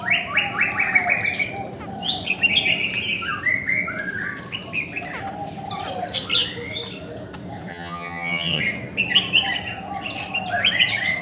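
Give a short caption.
Caged laughingthrushes singing.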